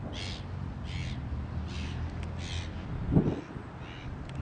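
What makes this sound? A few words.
bird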